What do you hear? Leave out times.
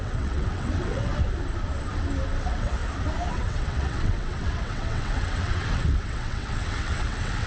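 Log flume boat hauled up the final lift hill by its conveyor chain: a steady low mechanical rumble with running water.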